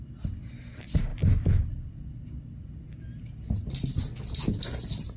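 Chihuahua puppy scampering on carpet after a ball, its harness tag jingling in a quick run of small clicks and rings from a little after halfway. A few soft thumps come about a second in.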